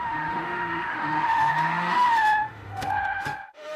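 Car tyres squealing in a skid, a loud wavering squeal for about three seconds. Two sharp clicks follow, then a short break and a rising rush of noise at the very end.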